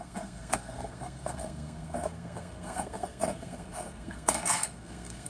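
Hands handling a connector and wiring on a TV main board: small scattered clicks, taps and rubbing, with a cluster of louder clicks about four and a half seconds in.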